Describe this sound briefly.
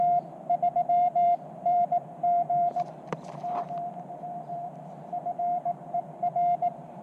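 Morse code (CW) from a portable amateur radio transceiver: a single steady beep keyed on and off in dots and dashes.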